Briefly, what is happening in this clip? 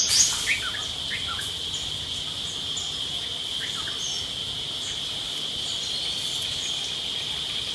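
Steady, high-pitched insect drone with scattered short bird chirps.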